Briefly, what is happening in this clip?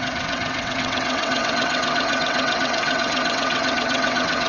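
Daewoo Matiz three-cylinder petrol engine idling steadily, heard close up in the open engine bay.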